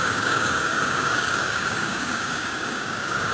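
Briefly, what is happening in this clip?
Sport motorcycle riding at speed: a steady rush of wind over the microphone.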